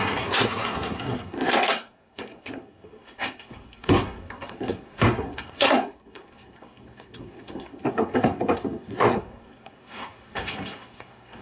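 A Myford lathe's motor and spindle running down to a stop, followed by a series of sharp metallic clicks and clunks as the chuck and brass workpiece are handled on the headstock.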